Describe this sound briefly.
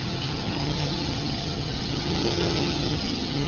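Mini excavator's diesel engine running under working load, its pitch rising and falling repeatedly as the hydraulics move the arm and bucket.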